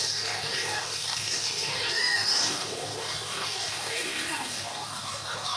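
Tubewell water pouring from an outlet pipe into a concrete irrigation channel: a steady rush and splash of running water, with faint voices over it.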